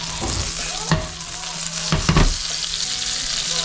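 Butter and chopped garlic sizzling in a frying pan, a steady hiss, with a few sharp knocks about a second in and again around two seconds in.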